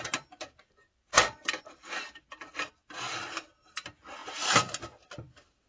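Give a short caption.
Metal parts of a JTY alcohol stove being handled: a series of clicks, knocks and scrapes as its fuel drawer is slid out of the stove body.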